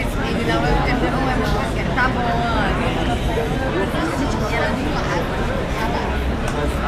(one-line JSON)
{"title": "Brüsseler Platz, Köln, Deutschland - midnight ambience", "date": "2014-07-18 00:05:00", "description": "World Listening Day: midnight ambience at Brüsseler Platz, Cologne. Many people are hanging out here in warm summer nights, which provokes quite some conflicts with neighbours.\n(live broadcast on radio aporee, captured with an ifon, tascam ixj2, primo em172)", "latitude": "50.94", "longitude": "6.93", "altitude": "57", "timezone": "Europe/Berlin"}